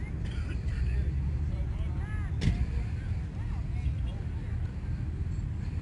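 Low, uneven rumbling outdoor noise on a phone microphone, with faint distant voices and a single sharp click about two and a half seconds in.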